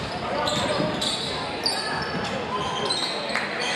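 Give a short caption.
Indistinct voices of spectators and players filling a large gym during a basketball game, with the ball dribbled and bouncing on the hardwood court.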